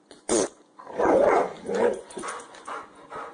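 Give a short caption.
Boxer dog barking and growling in several bursts.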